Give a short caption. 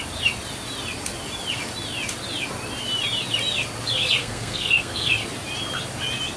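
Birds chirping in quick, short, falling chirps.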